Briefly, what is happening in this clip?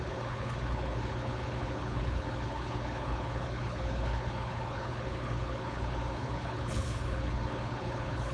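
Steady low hum and hiss of running equipment or ventilation in an electrical room, with a faint whine that comes and goes.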